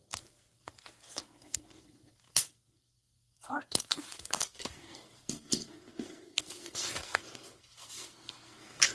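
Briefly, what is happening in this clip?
Gloved hands handling a plastic foot-measuring gauge against a bare foot: irregular plastic clicks and taps with scratchy rubbing and crinkling of the gloves.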